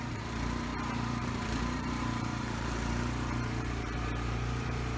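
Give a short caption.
Engine of a hot-water pressure washer thawing unit running steadily.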